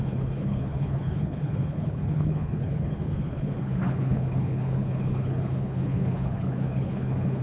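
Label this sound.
ship machinery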